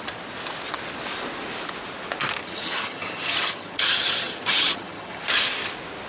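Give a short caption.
Folded white paper rustling and rubbing in irregular bursts as the interlocked units of an eight-piece transforming origami shuriken slide against each other, opening and closing between ring and star. A few sharper paper clicks stand out.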